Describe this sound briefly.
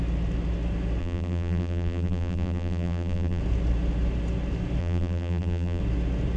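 Car cabin noise while driving on a snow-covered road: a steady low rumble of engine and tyres.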